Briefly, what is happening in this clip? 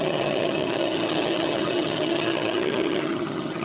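Bench drill press motor running as a step drill bit cuts a new lug hole through a cast iron brake rotor: a steady motor hum under the grinding of the bit in the metal.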